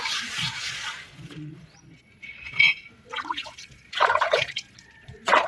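Scraping and scrubbing the gritty surface of an iron griddle with a knife blade and hand for about two seconds, then hands splashing and scooping water in a metal bucket, with a few short splashes near the end.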